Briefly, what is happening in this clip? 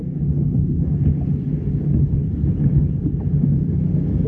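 Bass boat's outboard motor running steadily, with wind rushing over the microphone.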